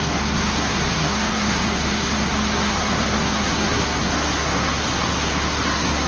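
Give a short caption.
Wood-Mizer band sawmill: its engine runs steadily while the band blade cuts lengthwise through a log cant.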